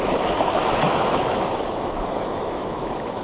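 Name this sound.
ocean waves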